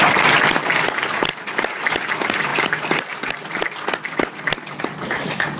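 Audience applause at the close of a speech. About half a second in it thins to single sharp claps at a steady rhythm of about three a second, which stop about four and a half seconds in.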